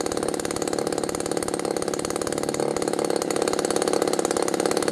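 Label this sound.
model aircraft engine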